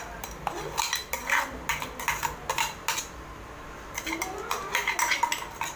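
Stainless-steel mixer-grinder jar being handled and wiped: a run of light, irregular clicks, taps and rubbing against the metal.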